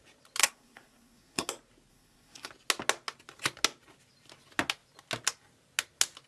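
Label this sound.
tweezers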